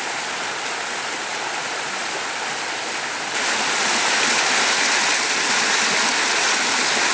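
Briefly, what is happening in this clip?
Rocky mountain stream rushing and splashing over boulders in small cascades, a steady rush of water.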